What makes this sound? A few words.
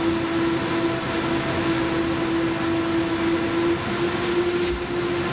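tram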